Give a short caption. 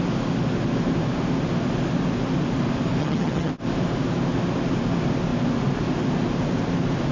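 Steady drone of a large ship's machinery heard on its deck: an even, loud rushing noise over a low hum.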